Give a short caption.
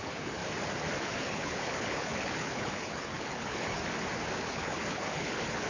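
Mountain stream water flowing steadily.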